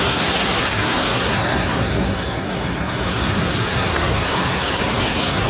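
Small, gentle surf washing up the sand at the water's edge, one wash swelling up about half a second in and then easing off.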